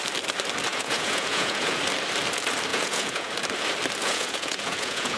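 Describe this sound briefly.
Hail and heavy rain driven by a microburst's strong winds, pelting a vehicle's windshield and body, heard from inside the car as a loud, dense mass of hits.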